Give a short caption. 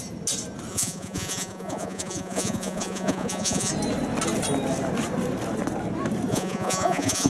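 Steel swords clashing in a choreographed stage fight.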